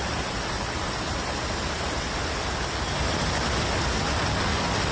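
Heavy rain on a flooded street: a steady, even rushing hiss. About three and a half seconds in, a low rumble of vehicles driving through the water grows louder.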